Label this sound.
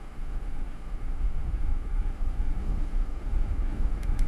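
bicycle ride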